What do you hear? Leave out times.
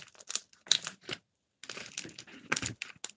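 Woven placemat rustling and crinkling as it is handled and folded into a fanned hat shape.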